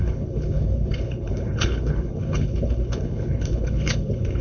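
Layers of a MoYu GEO Cube B, a transparent plastic 3x3 twisty puzzle with missing pieces, being turned by hand: irregular light plastic clicks as the layers snap into place, over a steady low hum.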